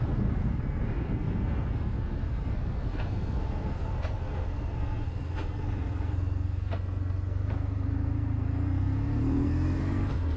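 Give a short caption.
BMW R 1150 R's air-cooled boxer twin running on the road.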